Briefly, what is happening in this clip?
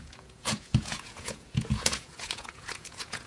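Thick, soft, spreadable slime being stretched, folded and pressed flat by hand, giving faint, scattered crackles and sticky clicks.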